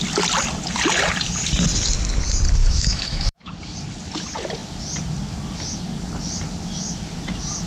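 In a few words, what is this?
water splashing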